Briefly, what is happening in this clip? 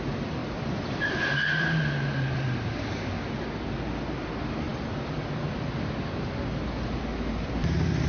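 City street traffic: a steady rumble of cars and engines.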